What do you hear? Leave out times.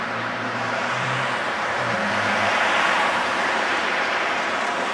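Budapest type UV tram set running past on street track.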